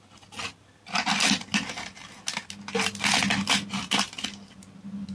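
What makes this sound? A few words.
dry leaves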